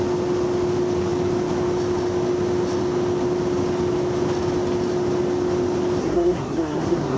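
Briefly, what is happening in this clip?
Class 37/9 diesel locomotive 37905's Ruston engine running steadily under power while the locomotive travels, heard from inside the cab together with the rumble of wheels on the track. It holds one steady engine note throughout, without change.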